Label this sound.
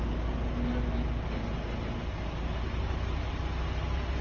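truck engine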